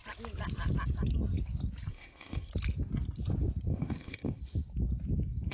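Muddy water dripping from a plastic basket of freshly caught fish. The basket then knocks and scrapes against a metal pot as the catch is tipped in, with a sharp knock near the end.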